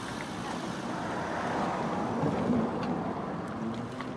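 Wind buffeting the microphone, with small waves lapping at the water's edge on a stone slipway. There is a single short thump a little under three seconds in.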